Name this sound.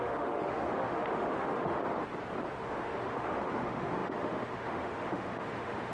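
horse hooves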